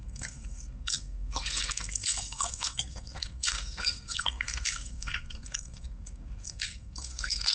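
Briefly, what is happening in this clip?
Close-miked chewing and wet lip-smacking as a man bites and eats sauced chicken drumsticks by hand: irregular clusters of sharp, crackly mouth clicks with a few short lulls.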